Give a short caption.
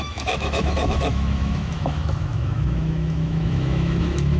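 A steel wood rasp scraping Siamese rosewood in quick back-and-forth strokes, shaping a walking stick and its handle.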